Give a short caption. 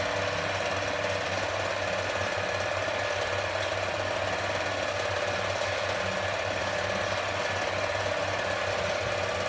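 8mm cine projector running, its film-advance mechanism and shutter making a steady, rapid clatter over a constant hum.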